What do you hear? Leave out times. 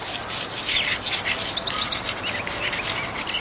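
Charcoal stick scratching and rubbing across paper in steady strokes.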